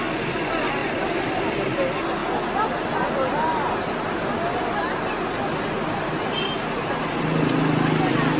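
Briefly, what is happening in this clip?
Outdoor ambience of steady vehicle traffic, with indistinct voices talking throughout.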